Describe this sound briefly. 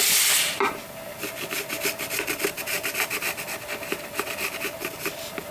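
Watercolour pencil scratching lightly on paper in short strokes.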